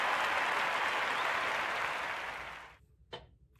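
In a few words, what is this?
applause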